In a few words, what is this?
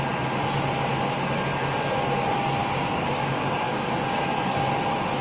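label finishing machine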